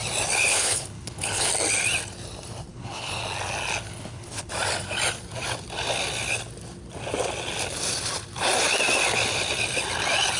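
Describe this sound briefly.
Battery-powered Gptoy RC buggy driving through the loose dirt of an ant nest: irregular bursts of scraping and crunching from its wheels, with short whines as the electric motor revs.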